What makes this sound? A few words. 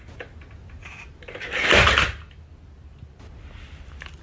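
toy dinosaur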